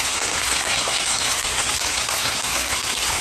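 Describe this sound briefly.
Rain falling on leaf litter and dripping from trees: a steady hiss with scattered sharp taps of single drops.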